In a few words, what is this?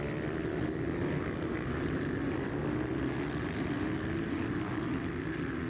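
motocross bikes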